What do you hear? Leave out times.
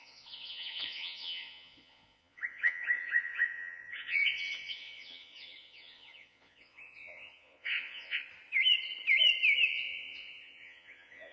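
Birdsong.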